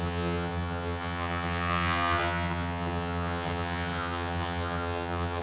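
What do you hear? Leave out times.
Steady low rumble and wind noise from moving along a road.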